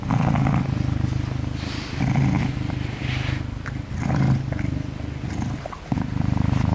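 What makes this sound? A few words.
cat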